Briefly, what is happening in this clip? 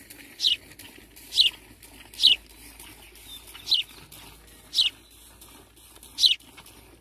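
A bird calling over and over.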